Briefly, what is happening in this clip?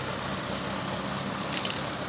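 Engine of a tracked farm crawler carrier running steadily.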